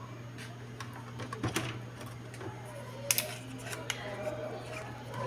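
Small plastic clicks and snaps from handling a Canon ink bottle and its cap, with sharp clicks about two seconds in, a louder one about three and a half seconds in and another just after four seconds, over a low steady hum.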